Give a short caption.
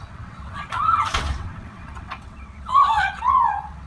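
Puppy whining: high-pitched cries that glide down in pitch, in two short bouts.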